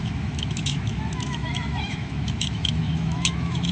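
Small plastic clicks from the joints of a Transformers Megatron action figure as its legs and body are turned, over steady background noise.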